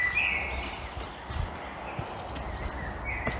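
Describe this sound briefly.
Woodland birds singing in spells of short chirps and trills, over a steady low rumble of walking on a soft earth forest path.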